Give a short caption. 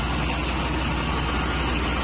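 Heavy engines running steadily with a low, even rhythm: the tractor driving the grain auger and the International Loadstar truck holding its dump box up while it unloads grain.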